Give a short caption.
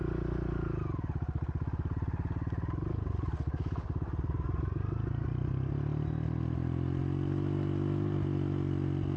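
Dirt bike engine running hard, its revs rising and falling again and again as the throttle is opened and eased off, with a few stretches held at steady revs.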